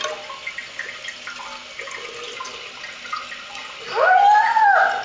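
Eljer Patriot toilet tank refilling after a flush, with water running and trickling into the tank through the fill valve. About three and a half seconds in, a loud whine rises and then falls in pitch for about a second.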